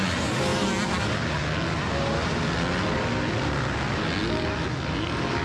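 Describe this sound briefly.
A pack of motocross bikes accelerating up a hill, many engines revving together, their pitches rising and falling over one another.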